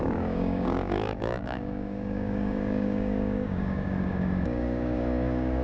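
Motorcycle engine running steadily as the bike rides along, its note stepping to a new pitch about three and a half seconds in and again about a second later.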